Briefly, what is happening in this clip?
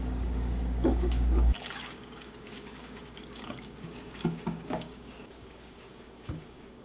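Kitchen handling sounds: sharp knocks and clunks, and a refrigerator and a water container handled with liquid rushing or pouring.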